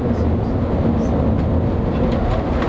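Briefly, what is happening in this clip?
Coach bus cruising on a highway, heard from the driver's cab: a steady, loud drone of diesel engine and tyre/road noise.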